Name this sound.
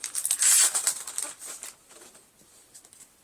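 foil wrapper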